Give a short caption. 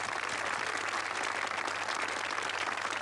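Crowd of spectators applauding steadily, a dense mass of hand claps.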